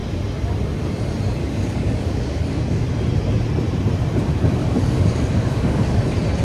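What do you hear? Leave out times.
Freight train of autorack cars rolling past: a steady rumble of steel wheels on rail.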